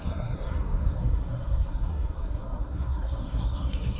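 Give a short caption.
Birds chirping over a steady low background noise.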